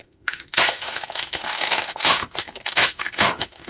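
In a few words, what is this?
plastic sleeve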